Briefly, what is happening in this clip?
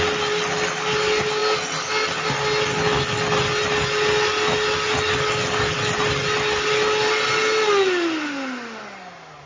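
Electric hand mixer running at a steady speed, its beaters creaming Greek yogurt and cream cheese.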